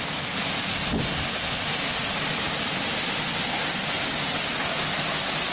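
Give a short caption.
Torrential downpour with strong wind during a downburst: a steady, loud rush of rain and gusts.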